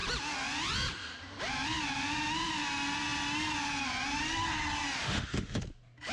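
GEPRC CineLog 35 cinewhoop drone's brushless motors and ducted propellers whining, the pitch rising and falling with the throttle. Near the end the whine stutters and drops out briefly, then picks up again.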